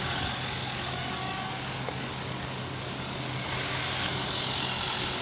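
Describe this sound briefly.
Skyartec Mosquito electric RC helicopter in flight: a steady rotor buzz with a high motor whine that rises and falls a little in pitch.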